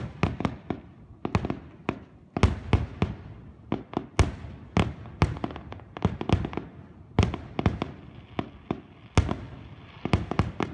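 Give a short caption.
Aerial fireworks shells bursting.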